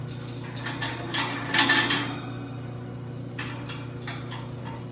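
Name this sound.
clatter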